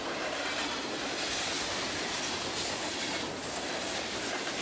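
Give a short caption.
Freight train of open-top hopper cars and tank cars rolling past, steel wheels clattering over the rail joints in a steady rush of noise.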